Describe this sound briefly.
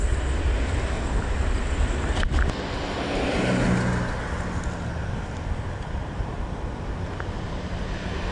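Wind rumbling on the camera microphone while riding an electric kick scooter through street traffic.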